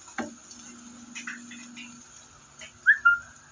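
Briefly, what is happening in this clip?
A wooden spatula and a metal fork knocking and scraping against a nonstick frying pan as pancakes are turned and lifted.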